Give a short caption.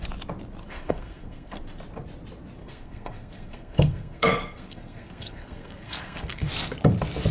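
A spoon scraping and knocking against the inside of a mixing bowl as it scoops out a sticky chocolate and cornflake mixture, in irregular clinks and scrapes.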